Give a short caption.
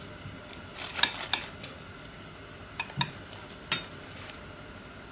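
Metal spoon clinking and scraping against a glass bowl while stirring thick oobleck.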